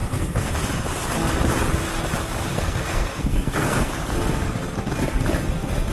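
Strong wind buffeting the microphone: a dense, steady low rumble of noise.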